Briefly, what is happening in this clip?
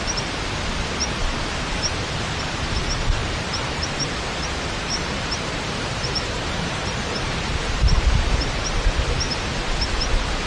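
Outdoor ambience through a trail camera's microphone.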